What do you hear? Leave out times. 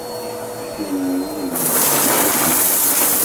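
Bagless upright vacuum cleaner running.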